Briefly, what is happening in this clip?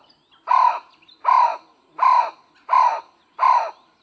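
Blue-winged kookaburras calling.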